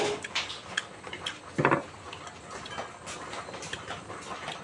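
Soft clicks and crackles of white fruit flesh being torn and peeled apart by hand, with one short louder sound a little under two seconds in.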